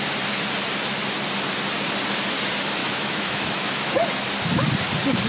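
A German shepherd puppy gives a short whimper about four seconds in, over a steady outdoor hiss. Irregular rustling and soft thumps follow near the end.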